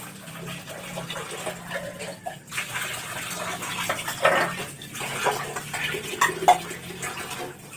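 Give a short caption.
Dishes being hand-washed in a stainless steel sink.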